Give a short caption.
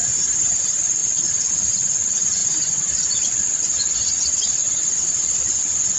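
Insects chirring in one steady, unbroken high-pitched drone.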